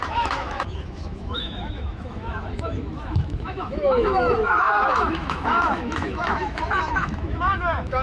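Football players and onlookers shouting across an outdoor pitch, calls scattered through and loudest about four and a half seconds in. A single sharp knock sounds a little before that.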